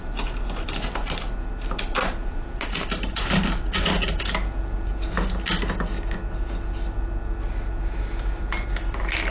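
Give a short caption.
Plywood jig parts being handled and fitted together by hand: an irregular scatter of light wooden clicks and knocks.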